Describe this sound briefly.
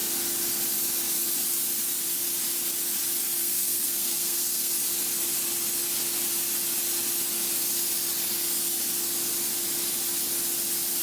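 Small soda blaster nozzle spraying baking soda with compressed air to strip a wood finish: a steady hiss, with a steady hum underneath.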